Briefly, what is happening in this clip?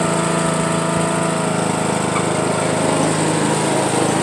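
John Deere riding lawn mower engine running under load as it drives through mud and grass towing a rider on a rope. The engine note rises and falls in pitch a few times.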